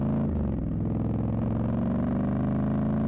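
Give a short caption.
Triumph Scrambler 1200 XC's parallel-twin engine, heard from the rider's seat.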